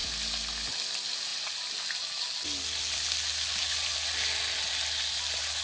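Fish pieces frying in hot oil in an iron wok: a steady sizzle, with a metal spatula turning and scraping them now and then.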